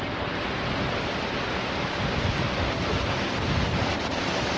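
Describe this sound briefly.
Steady hiss with wind buffeting the microphone.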